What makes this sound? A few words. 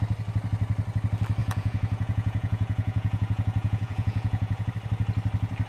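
ATV engine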